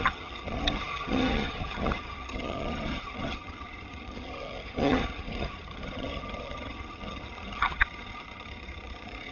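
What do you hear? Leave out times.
Dirt bike engine being ridden on rough single track, its revs rising and falling with the throttle. Scattered sharp knocks and clatter run through it.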